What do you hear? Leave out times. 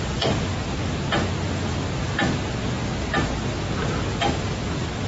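Herschede Model 250 tubular grandfather clock ticking.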